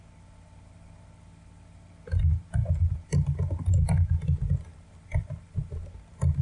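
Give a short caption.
Computer keyboard typing in irregular bursts, each keystroke a short click over a dull low thump.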